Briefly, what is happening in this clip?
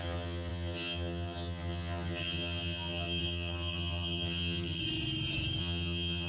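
Busy street traffic: a continuous rumble of engines and tyres under many people talking.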